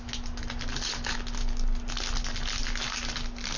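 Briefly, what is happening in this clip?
Foil wrapper of an O-Pee-Chee Platinum hockey card pack crinkling and tearing as hands peel it open, a long run of quick crackles.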